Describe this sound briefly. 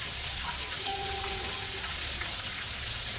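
Breaded chicken pieces frying in hot oil in a cast-iron skillet: a steady, dense sizzle.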